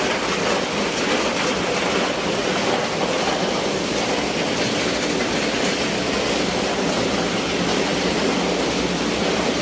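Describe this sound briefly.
Ice plant machinery running: a loud, steady mechanical noise with a rattle and a faint steady hum underneath.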